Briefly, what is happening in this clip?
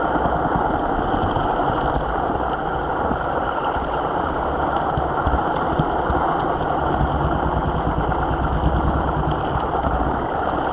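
HO scale model train running along the track, heard up close from a camera riding on the train.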